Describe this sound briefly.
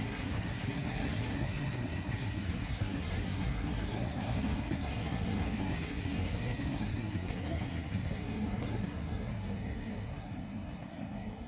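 Double-stack container well cars of a freight train rolling past close by: a steady heavy rumble of wheels with clickety-clack over the rail joints and a faint high wheel squeal.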